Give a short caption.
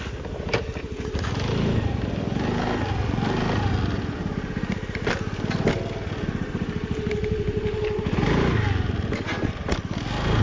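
Motor scooter engine running as it is ridden along a rough dirt trail.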